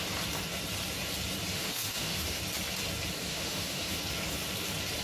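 Steady low hiss, with a brief soft rustle about one and a half seconds in and a fainter one just after, as grated cheese is sprinkled by hand over mini pizzas on parchment paper.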